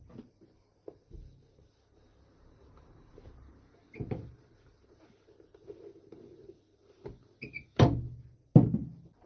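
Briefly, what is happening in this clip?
A leather sole being worked down onto a welted shoe with a cobbler's hammer: scattered light knocks.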